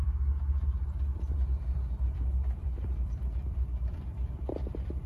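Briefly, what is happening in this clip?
Steady low rumble with an uneven, gusty level.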